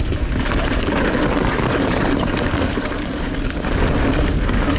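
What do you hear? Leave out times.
Mountain bike rolling over a dirt trail, its frame and parts rattling over bumps, with wind buffeting the microphone.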